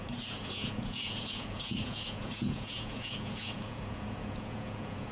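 Pandesal dough ball being rolled in breadcrumbs in a wooden bowl: a run of short rustling strokes, about three a second, that stops about three and a half seconds in, with two soft thumps in the middle. A low steady hum runs underneath.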